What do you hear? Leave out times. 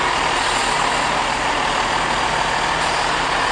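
Chiltern Railways Class 165 diesel multiple unit drawing up at the platform and standing with its diesel engines running.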